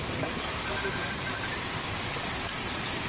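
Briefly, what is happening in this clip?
Steady outdoor background noise with faint, low voices and a few short knocks.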